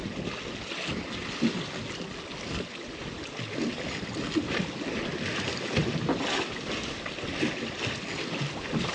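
Wind buffeting the microphone over sea water washing and slapping against the hull of a small drifting boat, uneven in level.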